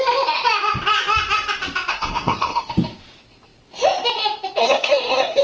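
Eleven-month-old baby's hysterical belly laughter: a long run of rapid laughs that breaks off for a moment past the middle, then starts again.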